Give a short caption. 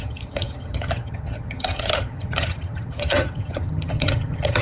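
A Doberman chewing a raw pork bone with meat on it.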